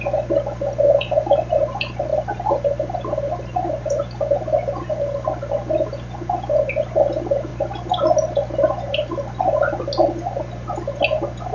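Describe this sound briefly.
Aquarium water bubbling and gurgling steadily, with scattered small drip-like pops and a constant low hum underneath.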